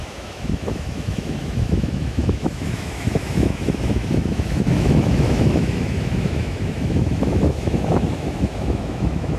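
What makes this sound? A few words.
wind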